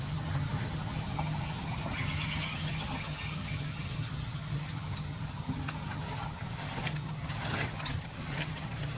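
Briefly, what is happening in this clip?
Steady outdoor background noise: a constant low rumble under a continuous high-pitched drone.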